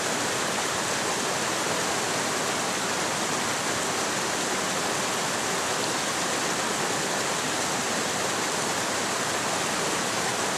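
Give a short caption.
Shallow mountain creek rushing over and between boulders: a steady, unbroken rush of water.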